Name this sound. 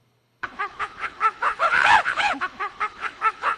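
primate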